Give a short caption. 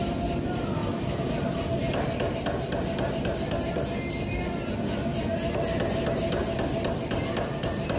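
Power hammer forging a hot pattern-welded steel billet.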